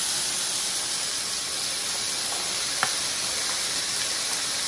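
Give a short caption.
Chopped vegetables (tomato, onion, garlic and the rest) sizzling as they sauté in a little oil in a pan: a steady frying hiss, with a couple of sharp clicks.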